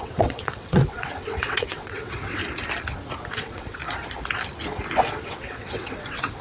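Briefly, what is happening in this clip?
Clear homemade slime being squished and stretched between the fingers: faint sticky clicks and squelches.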